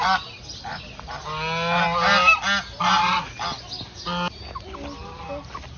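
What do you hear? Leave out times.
Geese honking in repeated calls.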